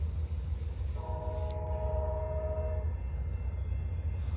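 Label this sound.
train horn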